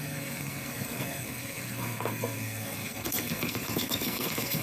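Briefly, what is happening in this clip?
A wooden spoon stirring and scraping a chicken, pea and cheese filling in a steel pan.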